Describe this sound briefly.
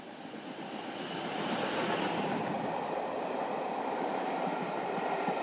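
Steam locomotive 35028 Clan Line, a rebuilt Merchant Navy class Pacific, passing at speed with a train of Pullman coaches.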